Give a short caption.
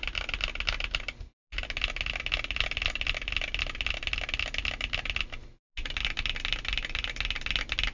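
Fast continuous typing on a Monsgeek M1W mechanical keyboard modded with Tempest tape and polyfill, fitted with Akko Piano V3 Pro switches and PBT OEM keycaps: a dense run of key clacks.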